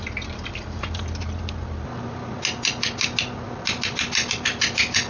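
A run of sharp, light clicks in two quick groups, about half a dozen and then about a dozen, followed near the end by a short hiss.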